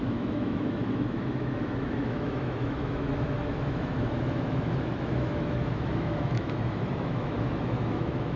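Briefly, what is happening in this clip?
Air dryer blowers on a Karcher Opti Wash 8000 in-bay automatic car wash gantry, running with a loud, steady rush of air heard from inside the car.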